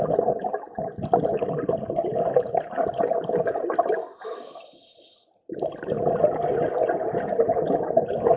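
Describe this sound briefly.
Scuba diver breathing through a regulator underwater: a short hiss with each inhale.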